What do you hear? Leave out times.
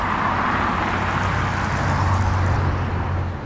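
A road vehicle passing close by: tyre and engine noise swell up and die away, with a steady low engine hum underneath.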